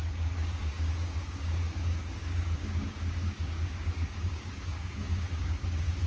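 Heavy rain falling, a steady hiss of drops on glass and a wet ledge, over a strong, uneven low rumble.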